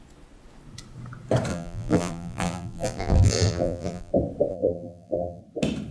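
Footsteps and then a wooden door shutting with a thud about three and a half seconds in, followed by a run of softer, muffled knocks.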